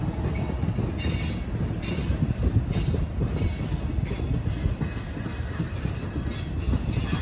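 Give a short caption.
Loaded coal hopper cars of a freight train rolling past: a steady low rumble of steel wheels on rail, with brief high-pitched squeals from the wheels now and then.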